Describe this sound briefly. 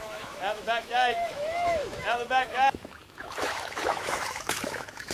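Water splashing and churning as a saltwater crocodile lunges into a pond and swims off.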